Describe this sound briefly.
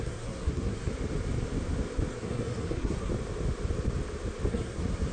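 Wind buffeting the microphone of a camera mounted on a moving Honda Gold Wing 1800 motorcycle, a steady, gusty rush from riding at road speed, with road and motorcycle noise beneath it.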